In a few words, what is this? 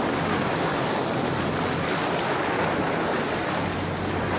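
yacht engine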